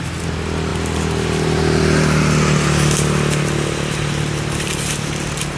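A motor's steady hum that swells to its loudest about halfway through and then eases off, like a vehicle going by, with light crackles on top.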